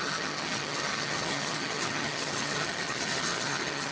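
HO scale model train running on track: a steady mechanical running noise with a faint high motor whine.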